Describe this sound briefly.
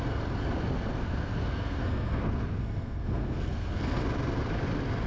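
Vehicle travelling on an unpaved mountain track.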